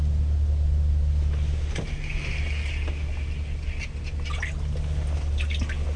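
A bluegill being reeled up on a short ice-fishing rod and lifted out through the ice hole: clicks and taps from the spinning reel and hands, with water trickling and splashing, over a steady low hum.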